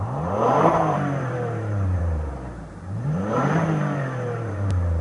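2015 Lexus RX 350's 3.5-litre V6 exhaust, revved twice from idle. Each rev climbs quickly and then falls back slowly to idle.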